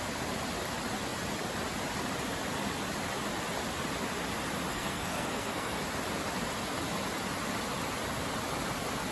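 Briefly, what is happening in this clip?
Creek water rushing over rock ledges and small waterfalls, a steady hiss with no breaks.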